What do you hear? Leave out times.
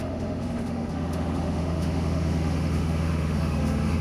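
Chevrolet Camaro engine running through its exhaust.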